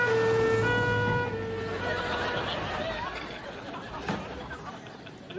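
Ambulance two-tone siren, stepping between its two notes roughly every half-second; it stops about one and a half seconds in, leaving quieter street sound with one sharp knock near the end.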